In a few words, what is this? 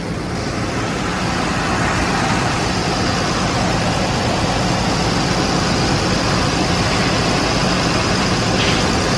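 engine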